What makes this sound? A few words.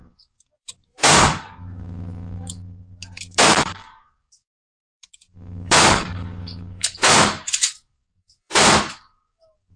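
gunshot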